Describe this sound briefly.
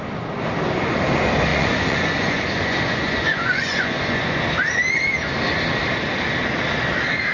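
N700-series Tokaido Shinkansen bullet train passing at high speed.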